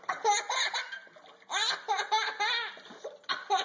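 A person laughing and giggling in three spells, over water from a running tap splashing into a stainless steel sink.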